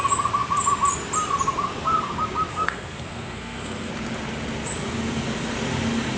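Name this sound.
zebra dove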